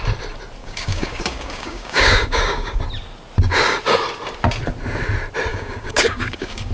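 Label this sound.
breathing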